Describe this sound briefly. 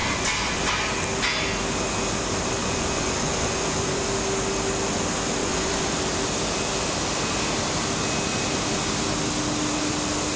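Colines 200 bubble-film sheet extrusion line running: a steady machine noise with a constant hum.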